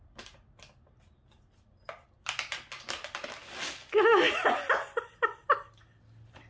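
Plastic cat-treat bag crinkling and dry treats rattling out onto a vinyl floor as a cat lifts the bag in its mouth, a dense run of crackles. About halfway through a woman bursts out laughing, the loudest sound.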